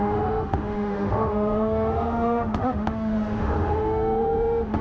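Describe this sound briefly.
Kawasaki ZX-10R superbike's inline-four engine running while riding at steady mid revs, its pitch rising and falling gently with the throttle.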